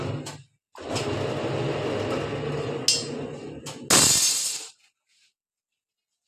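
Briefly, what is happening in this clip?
Motorized scroll-bending machine running with a steady mechanical hum.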